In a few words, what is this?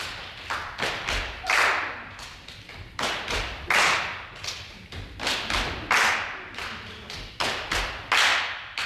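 clapping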